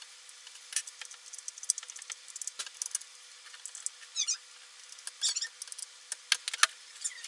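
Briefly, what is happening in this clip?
Scattered small sharp clicks and rattles of hard plastic as a COM2003 steering column switch module is handled and put back together.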